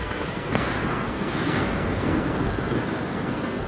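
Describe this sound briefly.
Ice hockey being played: skate blades scraping and carving the ice, with the sharp clack of sticks and puck now and then over a steady rink noise.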